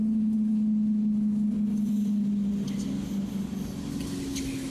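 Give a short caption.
Alexander Dennis Enviro 200 Dart bus heard from inside the saloon.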